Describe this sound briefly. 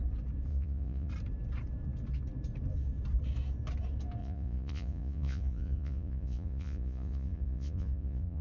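Low, steady rumble of a passenger train coach rolling slowly out of a station, heard from inside the coach, with scattered clicks and knocks from the wheels and the carriage.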